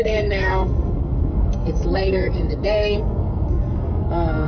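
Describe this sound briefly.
Steady low road and engine rumble inside a moving car's cabin.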